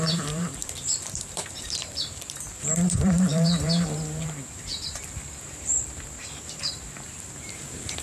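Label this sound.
animal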